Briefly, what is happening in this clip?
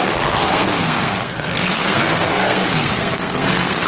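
Several demolition-derby pickup truck engines revving up and down at once, their rising and falling pitches overlapping, with a few sharp bangs of the trucks crashing into each other.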